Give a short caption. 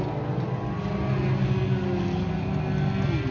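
Several race car engines running hard as the cars lap a short oval track, a steady mixed engine noise with pitches that rise and fall slowly.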